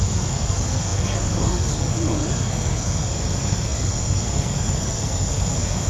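Steady high-pitched chorus of insects buzzing without a break, over a low steady rumble.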